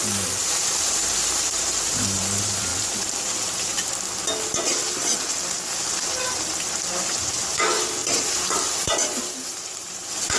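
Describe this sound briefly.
Chopped onion, green chilli and garlic sizzling steadily as they fry in oil in a metal kadhai, on their way to golden.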